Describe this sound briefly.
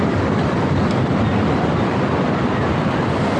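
Ocean surf breaking and washing onto a sandy beach.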